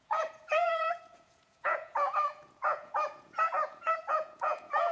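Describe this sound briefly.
Beagles baying on a rabbit's scent.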